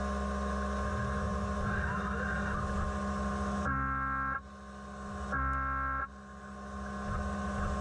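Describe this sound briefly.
CNC mill's face mill cutting an aluminium block under minimum-quantity lubrication.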